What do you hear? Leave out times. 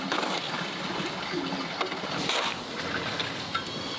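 A hand digging tool striking and breaking up dry, rocky earth: about six irregularly spaced strikes with crumbling clods between them.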